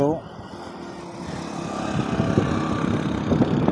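A motorcycle and a loaded truck approaching along the road, their engines and tyres growing steadily louder.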